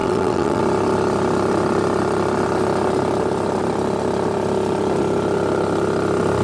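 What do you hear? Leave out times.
Predator 420cc single-cylinder four-stroke engine on a Mud-Skipper surface-drive mud motor, running steadily at speed with the boat under way.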